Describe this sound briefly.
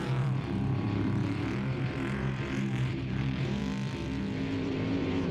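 Off-road race truck's engine revving as the truck slides through deep sand, its pitch rising and falling several times.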